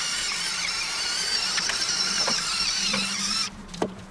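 Electric pepper mill's small motor whining steadily as it grinds peppercorns, then cutting off suddenly near the end, followed by a couple of light knocks.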